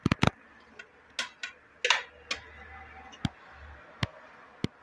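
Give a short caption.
Metal fork and spoon clicking and scraping against a frying pan as fried eggplants are split open, in irregular sharp clinks.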